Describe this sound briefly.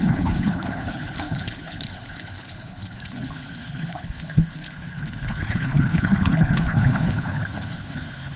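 Scuba regulator exhaust bubbles from a diver breathing out, heard underwater.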